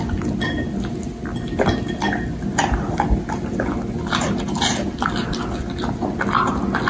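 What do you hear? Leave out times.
A dog chewing pieces of grilled cheese sandwich from a plate, heard as faint, irregular smacks and clicks.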